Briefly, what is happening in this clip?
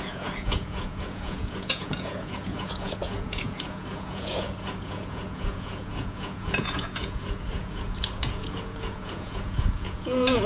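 Metal spoons clinking and scraping against ceramic plates and bowls while eating, scattered sharp clicks over a steady low hum.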